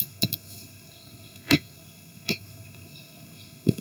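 A handful of sharp computer mouse and keyboard clicks, unevenly spaced, over near silence.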